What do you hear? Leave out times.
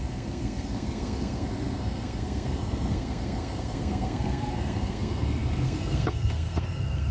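Bengaluru metro train pulling out.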